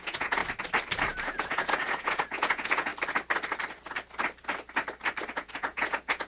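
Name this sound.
applause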